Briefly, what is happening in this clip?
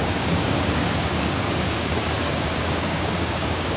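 Steady rushing of water from nearby waterfall cascades, an even hiss.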